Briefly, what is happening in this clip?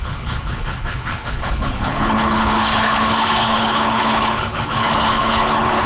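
Steam locomotive whistle blowing a long signal broken into separate blasts, over the steady running noise of a moving train.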